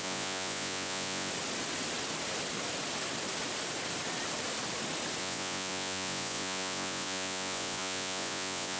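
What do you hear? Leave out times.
Water rushing steadily over boulders in the small cascades of a forest waterfall, an even, unbroken rush.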